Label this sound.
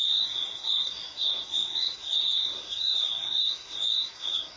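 insect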